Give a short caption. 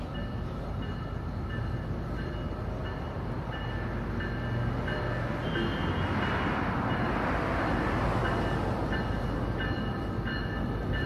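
Metrolink passenger train approaching, its locomotive bell ringing in a steady repeated beat that grows louder as the train nears.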